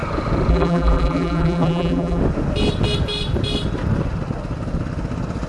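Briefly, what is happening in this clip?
Honda X-Blade 160 motorcycle's single-cylinder engine running steadily under way in city traffic, with road and wind noise. Several short horn honks cut through it.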